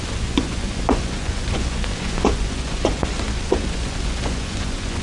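A series of soft, short taps and clicks, irregular but about one every half second, over a low steady hum.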